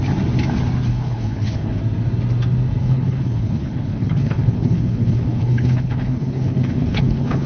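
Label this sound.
car engine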